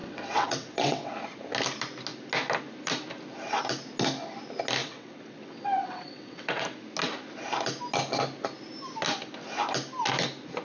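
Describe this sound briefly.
ReVive wooden fingerboard deck clacking on a wooden tabletop and metal rail: a long run of sharp, irregular pops and landings from kickflips and slides.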